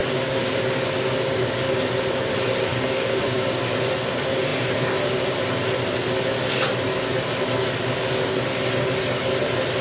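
Drum coffee roaster running, a steady motor and fan hum with several held tones, while air is blown through the freshly discharged roasted beans to cool them. A single sharp click sounds about six and a half seconds in.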